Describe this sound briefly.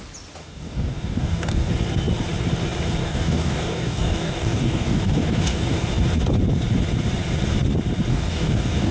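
Minivan engine idling steadily, with louder low swells now and then and a few faint clicks.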